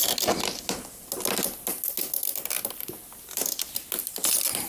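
Irregular small clicks, creaks and rustles of plastic as an LED lighted radiator grill panel is leaned and pushed into a Honda Gold Wing's fairing grill by gloved hands.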